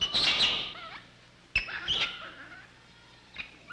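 Infant rhesus monkey crying out with high-pitched, wavering distress calls: two main cries a little over a second apart and a short faint one near the end. It is frightened, alone in a strange room without a cloth mother.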